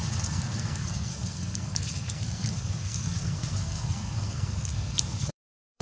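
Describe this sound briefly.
Steady outdoor background noise with a low rumble and a high hiss, flecked with small scattered crackles.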